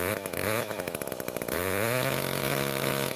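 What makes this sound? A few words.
edger engine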